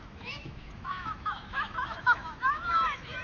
In the park people do all kinds of ball games, Children's game sound, Tennis sounds, Students are playing basketball, Traffic Sound, Zoom H6 M/S, +Rode Nt4